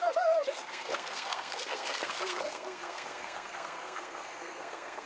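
Water splashing in a shallow rocky stream, thickest between about a half and two and a half seconds in, then the stream running steadily. A brief wavering vocal cry opens it.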